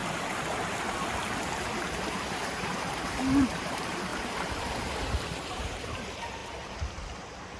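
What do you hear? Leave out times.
Rocky creek flowing over stones, a steady rush of water.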